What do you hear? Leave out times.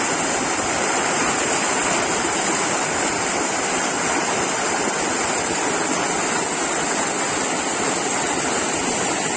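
Canal water rushing through a narrow concrete sluice gap and falling into a pool of churning white water: a steady, unbroken rush.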